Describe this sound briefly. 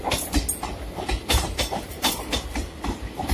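Blue Indian Railways passenger coaches rolling past close by: the wheels clack over the rail joints in a rapid, uneven run of knocks over a steady low rumble.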